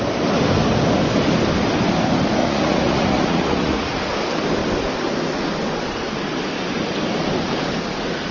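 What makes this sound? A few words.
ocean surf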